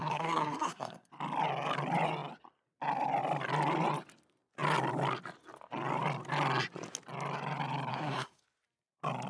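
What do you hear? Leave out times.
Recorded dog sounds played one after another from a dog-sounds app.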